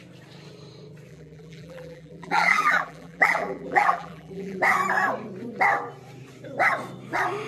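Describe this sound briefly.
A dog barking repeatedly.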